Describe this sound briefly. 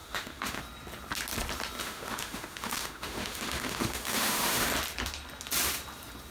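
Clear plastic wrapping of a bedspread set crinkling and rustling in irregular handfuls as it is opened and the folded cloth is pulled out.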